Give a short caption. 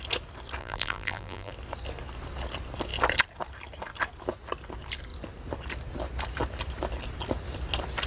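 Close-miked eating of mixed noodles with conch meat: a steady run of wet chewing and biting clicks and small crunches, with a few scrapes.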